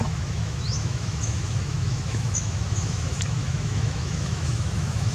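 Steady low rumble of outdoor background noise, with a few short, high, rising chirps.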